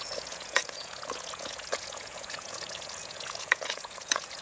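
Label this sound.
simmering curry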